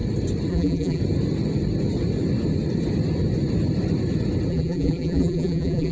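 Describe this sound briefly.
Steady rumble of airflow and turbofan engines heard inside the cabin of an Airbus A320-family airliner on descent, with a faint, steady high whine above it.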